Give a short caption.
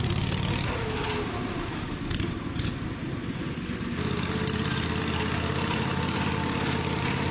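A 15 hp Kawasaki V-twin engine with no exhaust fitted, running on a home-built amphibious ATV as it is driven around. Its pitch rises and falls repeatedly with throttle and load.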